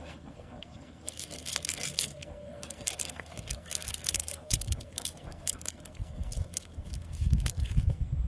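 Nylon cast net mesh being pulled open and shaken out on grass by hand, a dry rustling and crackling with many short clicks that starts about one and a half seconds in, with a few low bumps near the end.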